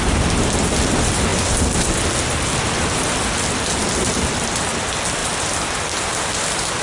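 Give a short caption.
Steady rain falling as an even, dense hiss and patter.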